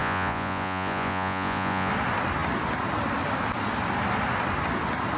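Steady outdoor background noise of distant road traffic, an even hiss without separate events.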